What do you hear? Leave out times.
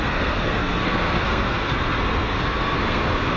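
BMW K1600 GTL's inline-six engine running at a steady cruise, mixed with the rush of wind and road noise, heard from the rider's seat. The sound holds level with no gear changes or revving.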